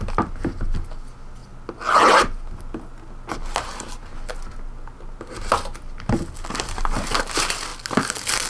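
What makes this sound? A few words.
shrink wrap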